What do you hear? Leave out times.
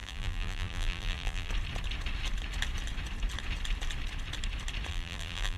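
Hoofbeats of a young Standardbred trotting in harness, heard from the jog cart behind it, over a steady low rumble from wind and the cart rolling.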